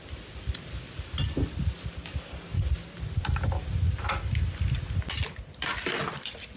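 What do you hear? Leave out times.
Metal ladle and fork clinking and scraping against a bowl as spiced salmon pieces are stirred in their marinade. The clinks come irregularly, with soft handling knocks between them.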